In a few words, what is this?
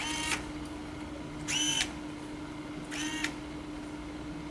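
robotic gripper motor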